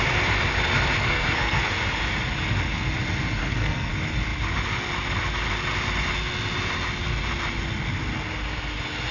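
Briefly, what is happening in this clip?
Suzuki SV650's V-twin engine running hard at track speed, its pitch rising and falling through the corners with a couple of abrupt jumps, under heavy wind rush on the bike-mounted camera.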